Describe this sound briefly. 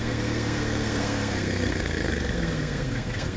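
Yamaha Ténéré 700's 689 cc parallel-twin engine under way: it revs up through the gears, dropping back briefly at each shift.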